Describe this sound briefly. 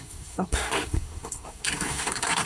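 Hands handling and bundling the loose cables and plastic connectors of a reversing-sensor kit: scattered light clicks and rustles.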